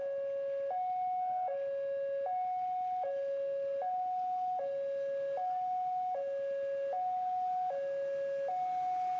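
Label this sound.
crossing alarm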